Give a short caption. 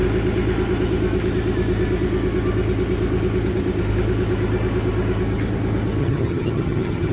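Tractor diesel engine running steadily, heard up close by its exhaust stack.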